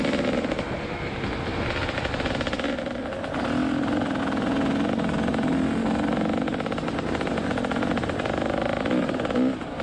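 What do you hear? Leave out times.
Trail dirt bike engine heard from the rider's helmet, running hard along a dirt track with the revs rising and falling as the throttle is worked.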